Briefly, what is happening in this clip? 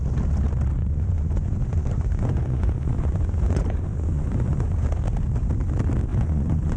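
Freefall wind blasting over the camera microphone, a loud steady low rumble.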